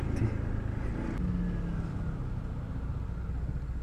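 Honda ADV160 scooter's single-cylinder engine running at low speed with road noise, easing off as the scooter slows. A short high squeak sounds just after the start.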